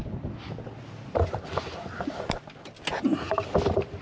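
Scattered clicks and knocks of hands working inside a pickup's cab, with one sharp click about two and a half seconds in, as the hazard flashers are switched on. Light wind noise underneath.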